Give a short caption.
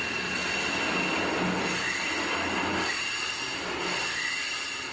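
Handheld electric diamond core drill running continuously, its core bit grinding a hole through the concrete wall of a water sump, with a steady high whine over the grinding.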